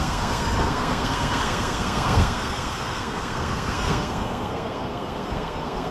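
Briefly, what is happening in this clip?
Sea surf washing on the shore, with wind buffeting the microphone in low rumbling gusts.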